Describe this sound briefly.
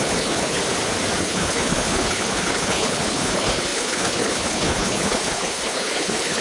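Small waterfall spilling over sandstone into a pool: a steady rush of falling water.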